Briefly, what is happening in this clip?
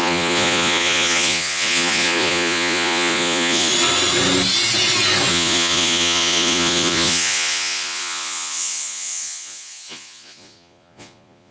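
Angle grinder grinding the worn steel edge of a loader grab bucket, its high whine dipping and rising with the load.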